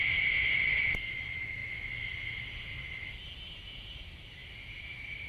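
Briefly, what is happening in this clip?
Night-time insect chorus.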